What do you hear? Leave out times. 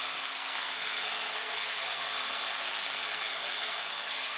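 Electric sheep-shearing clippers running steadily as they cut through the fleece, a constant high whine over a dense buzz.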